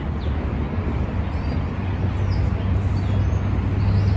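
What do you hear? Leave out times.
A songbird sings quick trills of down-slurred chirps over a steady low traffic drone.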